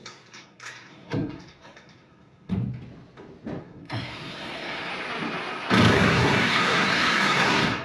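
A few handling knocks, then a hand-held power drill runs against a wooden roof truss overhead for about four seconds, growing much louder about halfway through before winding down.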